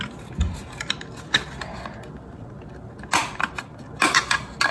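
Small plastic clicks and knocks of a Ringside Collectibles action-figure table being handled and worked apart, with a sharper click about three seconds in and a quick run of clicks near the end.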